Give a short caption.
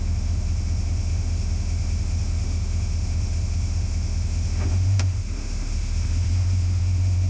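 Engine of an off-road 4x4 running under load on a trail, its revs rising and falling several times, with a couple of brief dips in the engine note and a few knocks.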